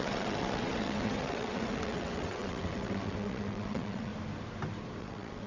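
Bus engine idling with a steady low hum, growing gradually quieter.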